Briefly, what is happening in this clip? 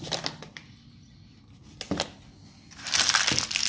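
Crinkling plastic candy wrappers of Ferrero Raffaello pralines being handled and unwrapped.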